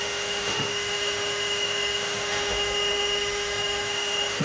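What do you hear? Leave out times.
Bee vacuum (a vacuum motor head on a bucket) running steadily with a constant whine.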